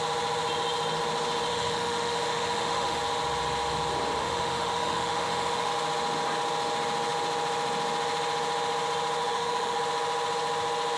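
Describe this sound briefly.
Steady machine hum with several constant tones, from a hydraulic press brake's pump motor running. It does not change in pitch or level.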